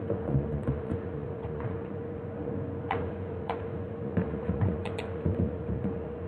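Scattered clicks of a computer keyboard and mouse being worked, a handful of separate presses with the sharpest about three seconds in, over a faint steady hum.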